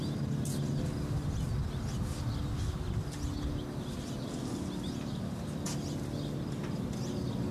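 Engine of a vintage single-engine propeller aircraft running at low power as it taxis, heard as a steady low drone from afar, with short bird chirps on top.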